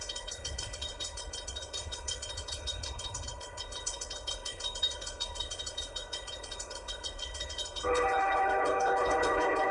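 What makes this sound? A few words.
crossing bell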